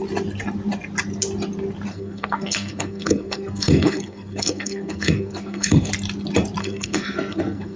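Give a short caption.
Metal fork clinking and scraping against a porcelain plate, with irregular chewing of salad, as forkfuls are picked up and eaten. Scattered short clicks.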